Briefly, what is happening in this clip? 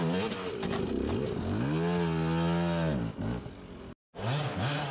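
Two-stroke KTM 250 dirt bike engine revving up and down on the throttle.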